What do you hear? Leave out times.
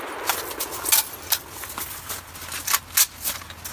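Short-barrelled AR-pattern rifle firing fully automatic.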